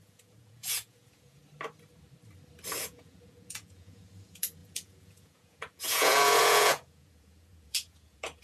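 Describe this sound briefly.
Ryobi cordless drill boring into wall tile.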